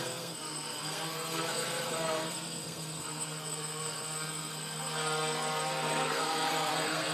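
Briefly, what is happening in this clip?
Quadcopter's brushless motors and propellers whining as it hovers, the pitch shifting up and down as the throttle is worked.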